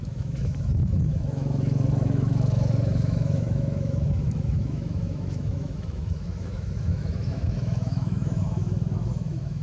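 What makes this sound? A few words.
vehicle engine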